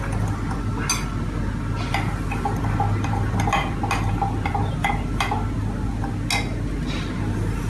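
A glass stirring rod clinking against the side of a glass beaker in irregular light taps as sodium acetate and water are stirred, over a steady low hum.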